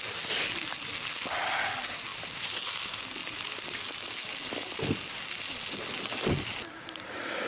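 Food frying in a pan: a steady sizzling hiss that cuts off suddenly about six and a half seconds in.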